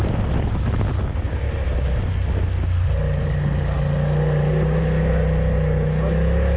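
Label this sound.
UTV engine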